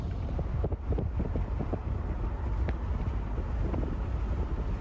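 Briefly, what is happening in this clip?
Wind buffeting the microphone: a loud, low rumble that flickers in level throughout.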